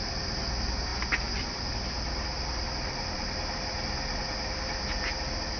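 Insects trilling steadily at a high pitch, with a few faint clicks about one and a half and five and a half seconds in.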